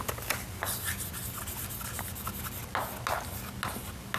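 Chalk writing on a blackboard, with about six sharp taps as the chalk meets the board, two early and four in the second half.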